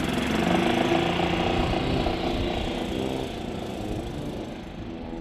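Golf cart's small engine running as the cart drives off across the grass, growing fainter over the last couple of seconds as it pulls away.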